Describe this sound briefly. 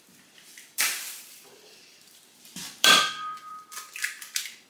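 Eggs knocked against the rim of a stainless steel mixing bowl.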